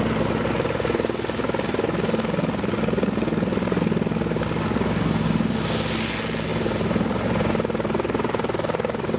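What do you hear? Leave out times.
Sikorsky S-76A twin-turbine helicopter running on the ground, a steady rotor and turbine drone while it taxis.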